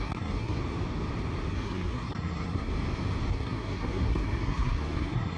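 Swollen creek water running fast over rocky rapids and a rock ledge: a steady rush of white water.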